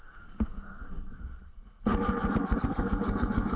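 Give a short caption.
Airsoft electric gun (AEG) firing on full auto: two long bursts of rapid shots with the motor and gearbox buzz.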